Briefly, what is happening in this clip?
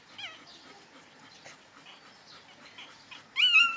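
Newborn puppy crying.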